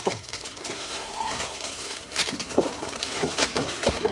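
Plastic bags and clutter being rummaged through and handled: irregular crinkling and rustling with scattered small knocks and scrapes.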